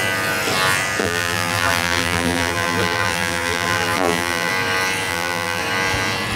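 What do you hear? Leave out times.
Electric dog-grooming clipper running with a faint, steady buzz while clipping a Shih Tzu's head.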